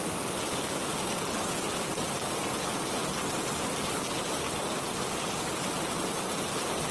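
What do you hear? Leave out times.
Heavy rain falling steadily: a dense, even hiss of drops, strongest in the high range and without letup.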